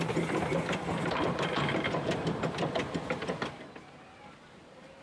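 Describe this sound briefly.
Hunslet narrow-gauge saddle-tank steam locomotive 'Irish Mail' pulling away.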